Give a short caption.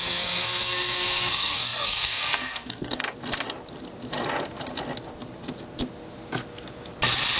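12-volt electric chainsaw sharpener grinder running with a high, steady whine as its stone grinds the saw chain's cutters.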